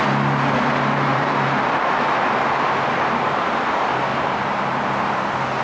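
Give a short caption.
Steady outdoor rumble and hiss of distant vehicle noise that slowly fades.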